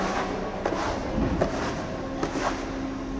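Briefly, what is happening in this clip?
Irregular sharp knocks and cracks over a steady noisy background.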